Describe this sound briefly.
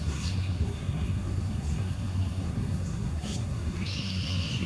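Songbirds singing.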